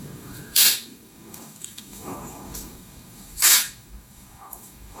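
Blade of a wooden-handled folding pocket knife snapping into place twice, about three seconds apart, each a sharp metallic click, with faint handling of the knife in between.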